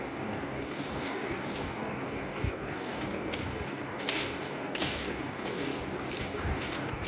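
Rice being mixed and eaten by hand: soft, wet squishing and chewing with scattered small clicks, over steady low background noise.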